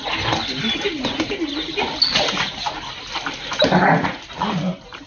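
Several excited dogs whining and whimpering in wavering tones as they crowd around to be petted, with a louder burst about four seconds in.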